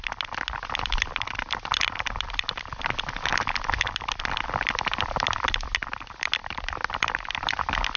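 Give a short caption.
Heavy tropical rain falling on the river, heard as a dense, irregular run of sharp clicks from drops striking close to the microphone over a steady hiss.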